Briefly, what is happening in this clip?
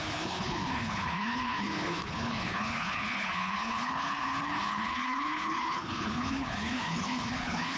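Drift cars sliding in tandem, their engines revving up and down over and over while the tyres skid and squeal.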